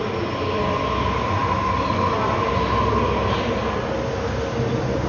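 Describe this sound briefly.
Daegu Metro Line 3 3000-series straddle-type monorail train running past on its rubber-tyred wheels along the concrete guideway as it arrives at the station.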